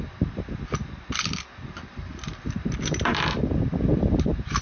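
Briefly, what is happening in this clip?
Tisas 9mm pistol being handled.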